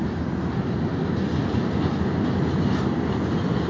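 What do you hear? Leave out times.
Freight cars of a mixed manifest train (tank cars, covered hoppers, boxcars) rolling past: steel wheels running on the rails with steady noise and rapid clicking over the rail joints.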